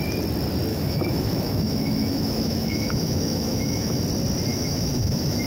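Steady high-pitched insect chorus, with short faint chirps repeating about once a second.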